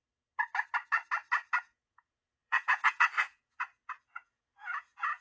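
Quaker Boy Magic Touch slate turkey call played with its acrylic striker, sounding runs of yelps: a run of about seven notes, a faster run of about six, three separate short notes, then a slower run. The slate and striker have not yet been roughened with Scotch-Brite, and the call sounds okay.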